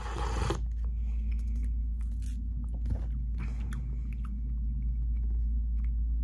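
Slurping hot broth from a cup of instant noodles, a steady hiss that cuts off less than a second in, then chewing a mouthful of noodles with small irregular clicks of the mouth.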